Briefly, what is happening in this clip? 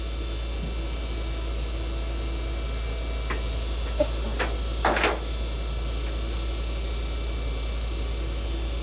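Rollback tow truck idling with a steady low hum.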